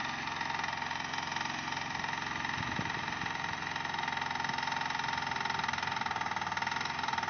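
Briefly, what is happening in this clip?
Mini excavator's engine running steadily while the digging arm works, with a steady whine over the engine hum.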